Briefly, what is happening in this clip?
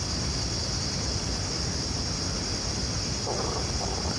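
Crickets chirping in a steady, high-pitched chorus under faint background hiss.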